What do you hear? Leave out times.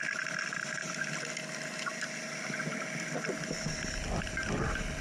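Underwater sound of a suction dredge at work: the dredge's motor hum carried through the water, with scattered clicks and knocks of stones at the nozzle and bedrock.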